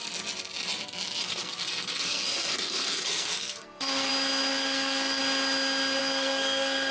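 Wet/dry shop vacuum running at a steady pitch as it sucks debris off a plywood seat board, switching on abruptly about three and a half seconds in and cutting off abruptly near the end. Before it, a dense scratchy rustling noise.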